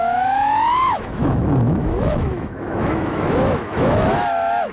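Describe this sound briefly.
Electric whine of a 5-inch FPV quadcopter's four T-Motor Pacer V3 2207 1750KV brushless motors spinning Gemfan props.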